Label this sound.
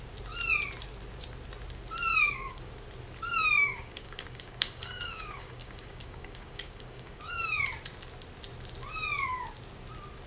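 kitten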